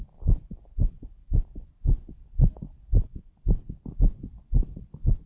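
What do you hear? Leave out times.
A strong heartbeat beating steadily: an even, unbroken run of low thumps.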